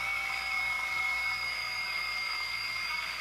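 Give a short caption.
High-pitched electric whine from the walking cube's motor running off an 8.4 V bench supply: two steady tones that slowly sink in pitch over a faint hiss.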